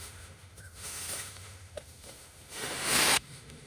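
A leaf rake scraping through dry fallen leaves, the leaves rustling, with one louder, brief rustle about three seconds in.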